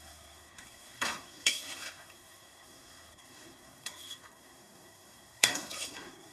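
Slotted steel spatula clinking and scraping against a stainless steel mixer-grinder jar as cooked shallots and dried red chilli are tipped in: a few quick metallic clinks, a faint one, then the loudest clank near the end with a short ring.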